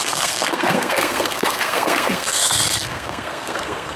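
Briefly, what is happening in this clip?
Shallow stream water running and splashing.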